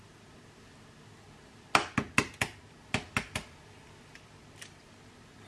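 Quick, hard knocks of kitchenware on the counter, four in a row and then three more, with two faint ticks after.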